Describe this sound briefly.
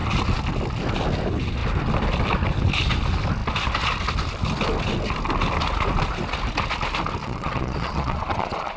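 Mondraker Chaser e-mountain bike riding downhill on a dirt trail: steady tyre noise over the ground with frequent knocks and rattles from the bike, and wind buffeting the microphone.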